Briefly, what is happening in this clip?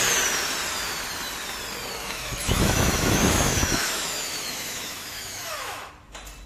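Corded electric hand drill boring into a broken bolt in a motorcycle fork's lower triple clamp, drilling it out; the motor's whine wavers under load.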